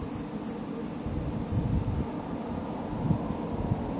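Wind buffeting the microphone as a steady low rumble, with gusts swelling about two seconds in and again near the end, over a faint steady hum.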